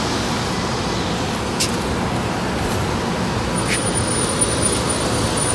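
Steady low outdoor city rumble: rooftop air-conditioning condensers and units running, mixed with street traffic below.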